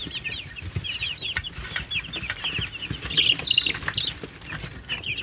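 A brood of week-old meat-breed chicks peeping continuously: many short, high, downward-sliding cheeps, one after another, with scattered light clicks and rustles in the pine-shaving bedding.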